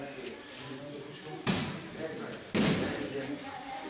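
Two thuds about a second apart, the second louder: aikido practitioners being thrown or taken down onto the dojo mat.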